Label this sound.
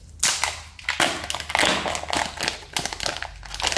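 plastic wrapper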